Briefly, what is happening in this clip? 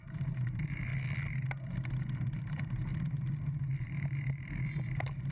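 Steady rolling rumble of a moving bicycle, picked up by a microphone mounted on the wheel's quick-release skewer, with a couple of sharp knocks.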